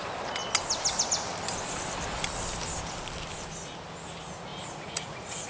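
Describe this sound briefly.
Birds calling and chirping.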